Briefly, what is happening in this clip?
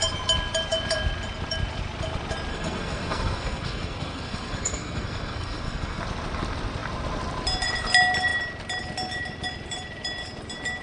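Enduro motorcycle engine running at low speed, with a low rumble of wind and rough track.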